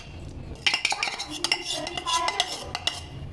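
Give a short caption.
A metal spoon clinking and scraping against a ceramic bowl in quick, irregular taps while butter and spice powder are worked together.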